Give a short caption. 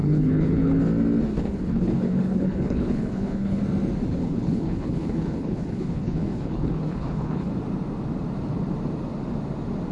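Kawasaki Z650's parallel-twin engine revving up hard through an overtake, its pitch rising steadily.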